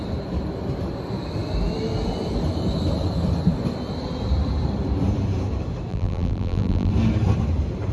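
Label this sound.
tram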